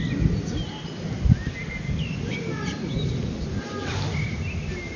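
Small birds chirping and whistling in short, scattered phrases in the woods, over a low, uneven rumble of wind on the microphone.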